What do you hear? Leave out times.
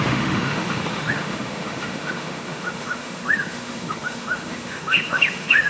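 Birds chirping.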